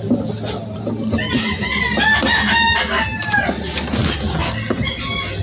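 A rooster crowing once, one long call from about one and a half seconds in, with faint clicks of a screwdriver working on the speaker's mounting screws.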